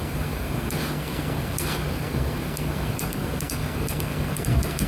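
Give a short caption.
Ballpoint pen on paper while drawing a diagram.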